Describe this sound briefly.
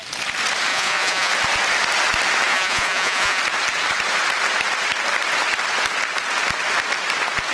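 A large audience applauding steadily in a concert hall, the clapping taking over just as the last flute note stops.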